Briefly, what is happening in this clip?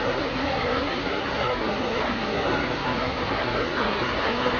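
Heavy rain, a steady downpour on trees and foliage.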